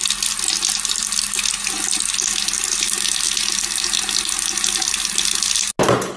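A thin stream of water runs from a bathroom sink faucet and splashes into the basin, making a steady spattering hiss. It cuts off abruptly near the end.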